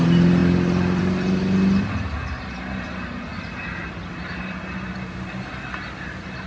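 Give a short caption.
Airbus A320 jet engines running as the airliner taxis, a steady jet whine over a low rumble.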